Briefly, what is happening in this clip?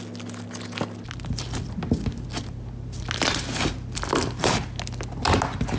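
Glossy clay slime (slime with air-dry clay mixed in) being kneaded, stretched and folded by hand, giving many irregular sharp clicks and pops with quieter sticky squishing between them.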